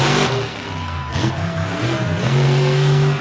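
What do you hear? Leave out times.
Monster truck engine revving hard, its pitch climbing and falling over and over as the throttle is worked, with a few short dips where it backs off.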